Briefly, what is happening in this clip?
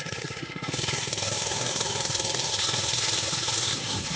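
Mini bike's small engine running under way.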